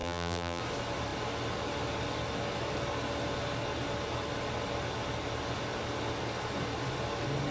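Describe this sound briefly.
Steady hiss and hum of room noise, boosted by the camera audio's automatic levelling, with a thin steady tone running through it. A couple of faint ticks from handling components.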